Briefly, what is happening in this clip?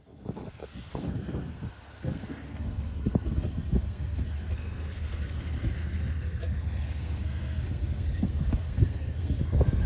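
Freight train of covered hopper cars rolling past at low speed: a steady low rumble of wheels on rail, with repeated clicks and knocks from the trucks.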